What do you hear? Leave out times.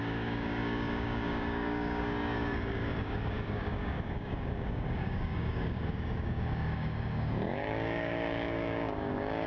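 Can-Am Maverick side-by-side's engine running under way.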